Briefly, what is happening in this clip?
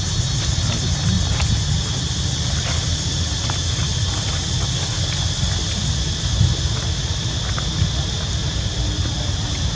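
A steady, high-pitched chorus of insects, with a low rumble underneath and a few faint clicks.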